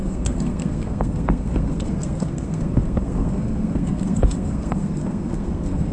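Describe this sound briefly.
Cat eating dry kibble from a ceramic bowl: faint, irregular crunching clicks as the pieces are bitten and nudged around the bowl.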